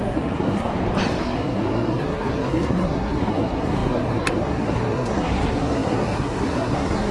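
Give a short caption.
Steady wind rumble on the microphone over ocean surf, with a few faint clicks.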